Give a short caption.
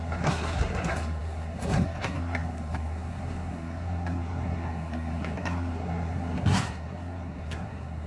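Excavator's diesel engine running steadily while the bucket knocks and scrapes against a concrete septic tank.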